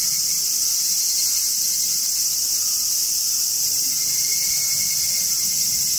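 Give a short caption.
A steady, high-pitched chorus of insects buzzing without a break.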